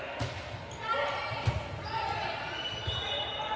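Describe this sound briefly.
Volleyball rally in a gymnasium: sharp thuds of the ball being hit and landing, with girls' voices calling and shouting across the echoing hall.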